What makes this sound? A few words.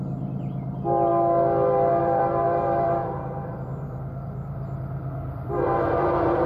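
freight train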